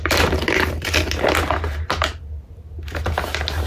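Red wrapping paper crinkling and rustling in irregular bursts as a small gift is unwrapped by hand, with a short lull about two and a half seconds in.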